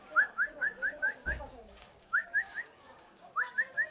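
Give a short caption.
A person whistling short, rising chirps to call a pug, in three quick runs of three to six chirps each.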